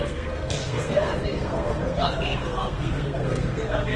Las Palmas, Gran Canaria, evening